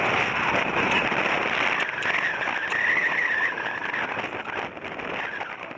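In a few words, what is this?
wind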